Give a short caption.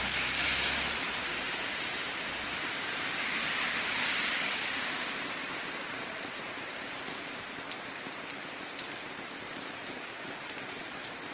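Heavy rain pouring onto a wet asphalt street and sidewalk.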